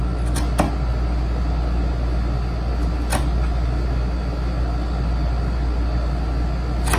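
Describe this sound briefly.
Hand woodworking tools knocking and tapping on wood at a workbench while a dovetail joint is cut: about ten short, sharp taps spaced irregularly, over a steady low hum.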